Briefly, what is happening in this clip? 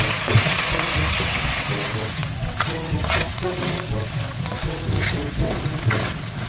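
Flaked tuna frying in hot oil in a frying pan.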